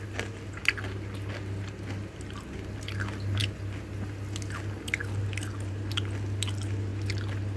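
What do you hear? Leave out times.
Crunching and chewing of crispy deep-fried battered food close to the microphone: many short, sharp crackles, with a steady low hum underneath.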